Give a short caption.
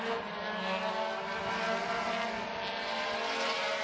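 Race cars with 750 cc motorcycle engines running hard at high revs.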